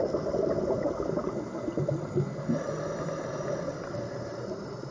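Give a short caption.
Underwater scuba breathing.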